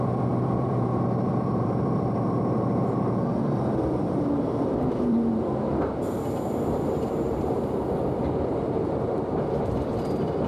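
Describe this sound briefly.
Tsugaru Railway diesel railcar running between stations, heard from inside the cabin: a steady engine drone over the rumble of wheels on rail.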